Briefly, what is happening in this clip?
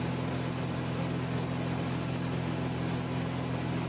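Four-cylinder carburetted light-aircraft piston engine and propeller droning steadily in cruise, heard inside the cabin, at about 2560 rpm and 74% power with the mixture leaned lean of peak.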